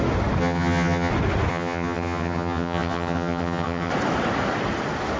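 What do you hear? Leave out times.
Ocean surf washing onto a beach with wind on the microphone.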